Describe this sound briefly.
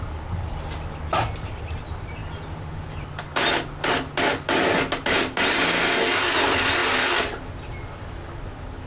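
Cordless drill drilling into a fiberglass-patched lawnmower deck to open up the engine mounting holes.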